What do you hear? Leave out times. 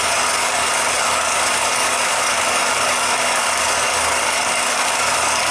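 Steady mechanical running noise with a constant hum and a light rattle. It never rises or falls and does not change when the shots change.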